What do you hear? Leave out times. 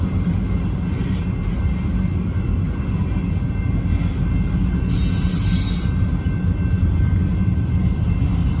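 Freight cars of a BNSF manifest train, tank cars and covered hoppers, rolling past: a steady, dense low rumble of steel wheels on rail.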